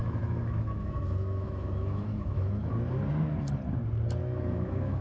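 Boat engine running steadily, its pitch wavering slightly. Two sharp clicks come a little over halfway through.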